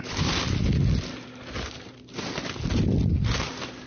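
Clear plastic bag liner crinkling and rustling as it is pulled open in a cardboard box, in two louder bursts, about half a second in and about three seconds in.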